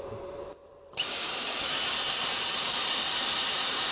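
ESAB Cutmaster 70+ air plasma torch cutting 40 mm mild steel plate at 70 A: the loud, steady hiss of the cutting arc and air jet, starting abruptly about a second in.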